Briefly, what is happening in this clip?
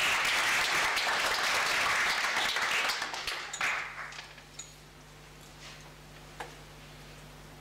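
Audience applauding.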